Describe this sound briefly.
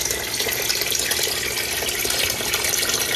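Steady stream of water pouring from a small pond pump's outlet into the pond, splashing and bubbling where it hits the surface.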